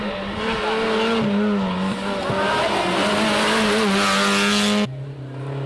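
Peugeot 106 rally car engine held at high revs with a steady note as it powers through a bend at speed. About five seconds in, the sound cuts abruptly to another rally car coming in at lower revs.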